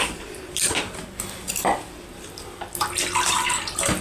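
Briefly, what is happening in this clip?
A person eating spicy instant noodles: short wet mouth clicks and smacks of chewing.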